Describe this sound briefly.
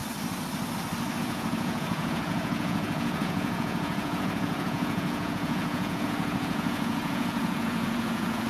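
Norwood Super LumberMate 2000 portable band sawmill running.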